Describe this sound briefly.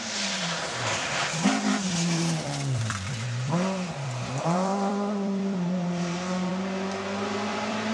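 Rally car engine, a Volvo 700-series saloon, revving up through the gears as it approaches.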